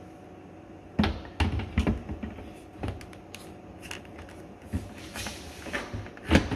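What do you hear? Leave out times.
A series of irregular knocks and thuds as a cabinet door panel is slid onto a dishwasher door and dropped down onto its mounting keys.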